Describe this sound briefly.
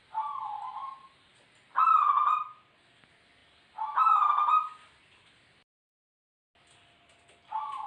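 Caged zebra dove (perkutut) cooing.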